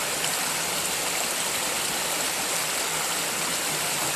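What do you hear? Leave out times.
Creek water rushing steadily over rocks.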